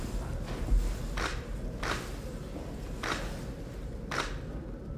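Four sharp clicks, roughly a second apart, over faint room noise.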